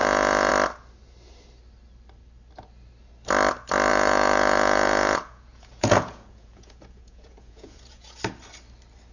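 S-993A desoldering gun's built-in vacuum pump buzzing steadily as the trigger is held to suck molten solder from a transistor's plated through-holes. It stops about half a second in, then comes on again with a short blip and a second run of about a second and a half. A sharper knock and a small click follow near the end.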